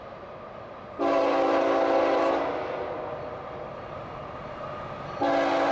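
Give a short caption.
Freight locomotive's multi-note chord air horn sounding four blasts, long, long, short, long: the standard grade-crossing signal. After the last blast, loaded freight cars roll past with wheels clacking over the rail joints.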